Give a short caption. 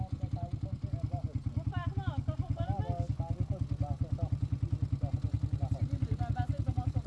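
Small motorcycle engine growing louder as it draws up.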